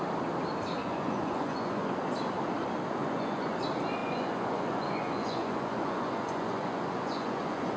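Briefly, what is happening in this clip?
Steady outdoor background hiss with scattered faint small-bird chirps.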